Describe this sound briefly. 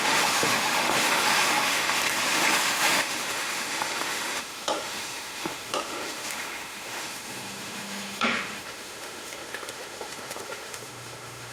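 Food sizzling in a hot pan: vegetables going into a simmering spicy potato braise. After a quieter stretch with a few sharp clicks, it gives way to loud, steady sizzling as flounder fillets fry in a square frying pan.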